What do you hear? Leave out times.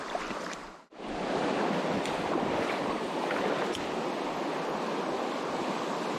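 Shallow rocky stream rushing over stones, a steady wash of water with a few sharp ticks.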